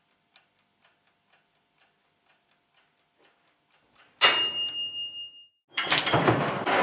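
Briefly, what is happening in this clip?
Hand work on a small steel part: a sharp metallic clink that rings briefly, a loud scrape.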